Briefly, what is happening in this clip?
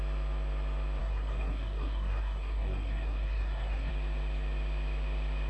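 Loud, steady electrical hum with a buzz of overtones, unchanging throughout. Underneath it, passenger coaches roll faintly past.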